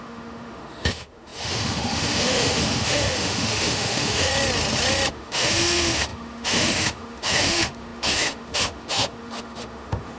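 Cordless drill/driver driving drywall screws through a plastic siding mounting block: one long run of about three and a half seconds with the motor speed wavering under load, then a string of ever shorter trigger pulses as the screw is snugged down.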